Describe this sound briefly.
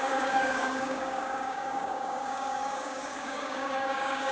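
Twin 3500kV 2845 brushless motors of an RC speedboat whining steadily at speed.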